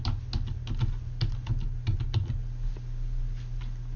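Computer keyboard typing: a run of light, irregularly spaced key clicks over a faint steady low hum.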